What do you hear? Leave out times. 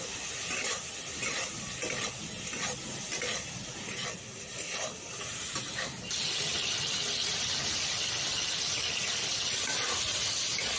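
Crab pieces sizzling as they fry in mustard oil in a steel kadai, with a steel spatula scraping and clicking against the pan as they are stirred.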